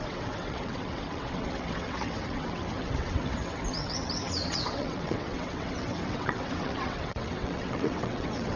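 Steady trickle of shallow running water, with a bird giving a short run of about five quick, high, falling notes about three and a half seconds in.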